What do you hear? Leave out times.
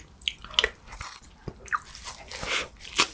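Close-miked chewing of napa cabbage kimchi: a long run of crisp crunches, one bite after another, with open-mouthed mouth sounds between.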